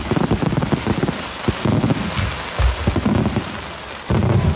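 Fireworks display: a dense, continuous crackle of bursting shells and crackling stars, with heavier deep booms about one and a half, two and a half and four and a half seconds in.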